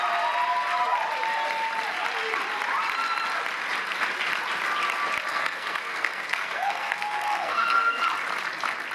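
A large audience applauding, with a few held shouts and whoops rising above the clapping.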